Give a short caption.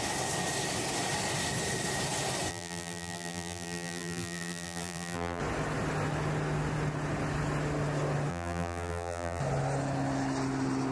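F-16 fighter jet's engine running at idle: a steady rushing noise with a thin high whine.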